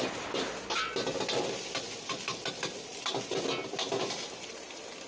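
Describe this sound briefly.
Steel ladle clanking and scraping against a large wok as fried rice is stirred and tossed over a gas flame, in quick irregular strikes.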